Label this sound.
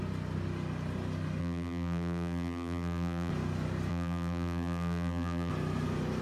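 harvester engine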